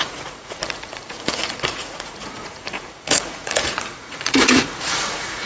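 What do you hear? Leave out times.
Handling clicks and short zipper rasps as a zippered hard-shell phone case is closed.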